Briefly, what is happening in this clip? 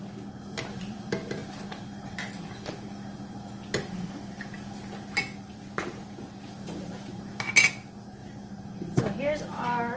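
Scattered clinks and knocks of kitchen utensils and containers being handled on a counter.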